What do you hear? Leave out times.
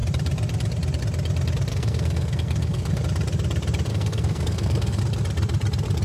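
Harley-Davidson Dyna Fat Bob V-twin motorcycle engine idling steadily, with a low, fast-pulsing exhaust note.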